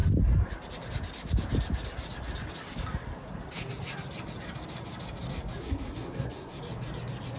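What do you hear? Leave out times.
Felt-tip marker scribbling on paper: a steady scratchy rubbing made of many quick short strokes.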